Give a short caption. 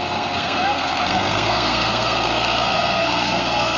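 Diesel tractor engines running while hauling a heavily loaded trolley.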